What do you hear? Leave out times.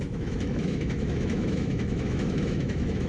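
GO Transit commuter train of bilevel coaches passing close at speed.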